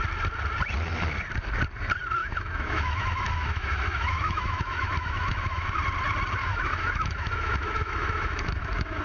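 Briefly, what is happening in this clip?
Red Cat RC buggy driven at speed across sand. Heard from the GoPro on the car itself, the motor runs hard with a wavering pitch over heavy wind rumble.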